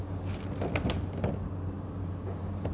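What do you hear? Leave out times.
Steady hum of kitchen equipment, with scattered light knocks of a knife on a plastic chopping board as strawberries are cut and set down.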